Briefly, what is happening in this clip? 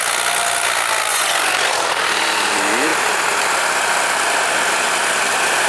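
Case IH farm tractors' diesel engines running steadily under load while working a field.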